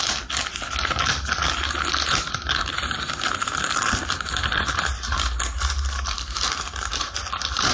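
Plastic wrapper of a phone case being torn open and crinkled by hand: a run of crackles and rips, with one sharp loud tear near the end.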